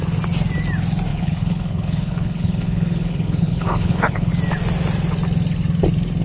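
Rural field ambience: a steady high-pitched buzz and a low steady hum, with two short gliding chirps and a few brief clicks of handling around the middle.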